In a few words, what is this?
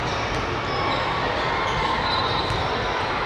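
basketball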